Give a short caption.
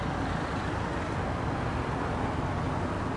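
Road traffic: a steady hum of vehicle engines and road noise, with low engine drones swelling and fading several times as vehicles pass.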